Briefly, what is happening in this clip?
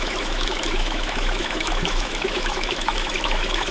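A small stream running steadily over rocks, a continuous trickling of water.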